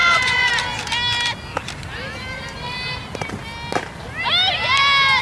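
Players' high-pitched voices calling out long, drawn-out cheers and chants during a softball game, with one sharp smack about four seconds in.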